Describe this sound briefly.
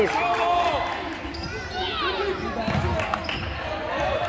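Indoor basketball game: the ball being dribbled and bounced on the hardwood court, with sneakers squeaking as players run and cut, over chatter from spectators.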